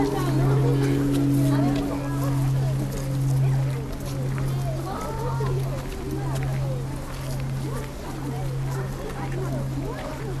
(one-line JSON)
{"title": "nikkō, tōshō-g shrine, walkway", "date": "2010-08-22 16:35:00", "description": "moving on the walkway from the shrine approaching the monk temple listening to the temple bell coming closer\ninternational city scapes and topographic foeld recordings", "latitude": "36.76", "longitude": "139.60", "timezone": "Asia/Tokyo"}